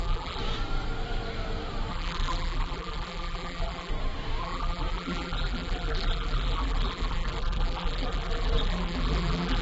南平路二段508號, Pingzhen Dist., Taoyuan City - PARKING LOT
In the convenience store parking lot, The sound of birds, Traffic sound, Fire engines pass